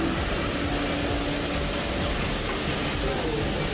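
Loud, steady noise of commercial kitchen extractor hood fans running, with faint voices underneath.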